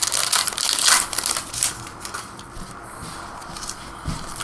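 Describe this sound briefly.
Trading-card pack wrappers crinkling and tearing open, with cards sliding and flicking against each other, in a run of irregular crackles.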